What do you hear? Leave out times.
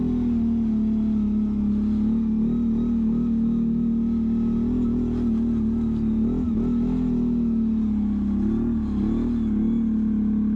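Can-Am Outlander 1000 ATV on Apache 360 LT rubber tracks, its V-twin engine running under steady throttle through snow with small rises and falls in pitch.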